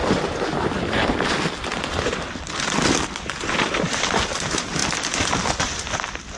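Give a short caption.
Dry bramble stems and bare twigs crackling and rustling as someone pushes through a dense thicket on foot.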